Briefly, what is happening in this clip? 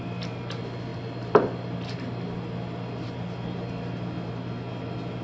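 Workshop room tone: a steady low electrical hum.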